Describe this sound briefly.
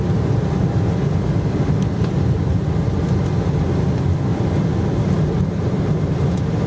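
Cabin noise of an Embraer E190 on its takeoff roll and climb-out: a steady, deep noise from its GE CF34 turbofan engines at takeoff thrust, heard from a window seat beside the wing.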